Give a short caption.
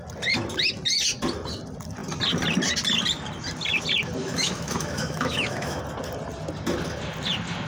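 A small flock of budgerigars chattering in short, high chirps and warbles.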